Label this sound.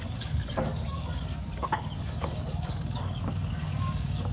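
insects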